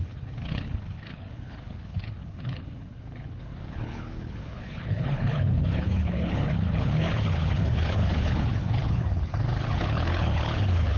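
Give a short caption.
Quad bike (ATV) engine running and revving.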